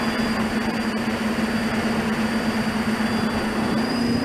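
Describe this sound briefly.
RC tricopter's electric motors and propellers whining steadily in flight, heard close up from on board over a rush of air. The pitch lifts briefly a few times as the throttle is pushed.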